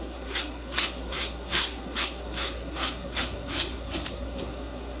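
A spoon scraping the seeds and pith out of a halved bitter melon in about ten quick strokes, two or three a second, stopping a little past four seconds in.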